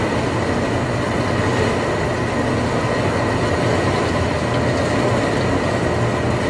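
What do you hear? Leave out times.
Conveyor belts and rollers running steadily, a continuous mechanical rumble and rattle with a faint high whine held above it.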